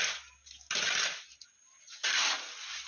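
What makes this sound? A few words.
shovel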